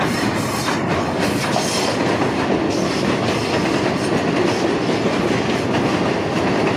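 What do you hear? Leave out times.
R68A subway train running along the elevated line into the station and past, with a steady rumble and clatter of steel wheels on rail.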